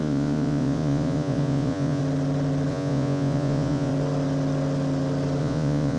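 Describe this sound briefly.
Gyrocopter's engine and pusher propeller heard from the cockpit, a steady drone.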